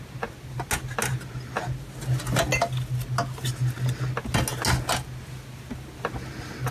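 Scattered light clicks and taps of a glass pane being pushed back into a picture frame and pressed into place, loudest about four and a half seconds in.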